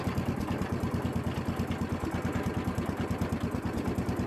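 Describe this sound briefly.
Wheel Horse Raider 10 garden tractor's engine running steadily with a rapid even putter while the tractor is driven slowly across a lawn.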